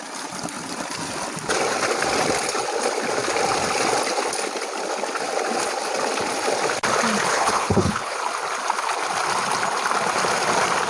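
A strong jet of water gushes and splashes onto a steel bowl and plates of potatoes as hands scrub them clean under the flow. The rushing water is loud and steady.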